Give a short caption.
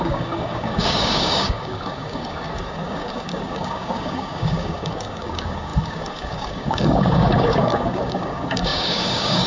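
Scuba diver breathing through a regulator.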